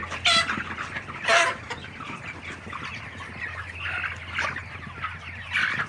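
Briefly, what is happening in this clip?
A large flock of white chickens clucking and calling over one another without a break, with louder single squawks standing out now and then.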